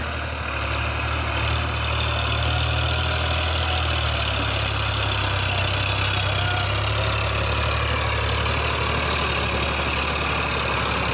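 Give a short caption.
Eicher 557 tractor's diesel engine running steadily while it hauls a trailer loaded with soil.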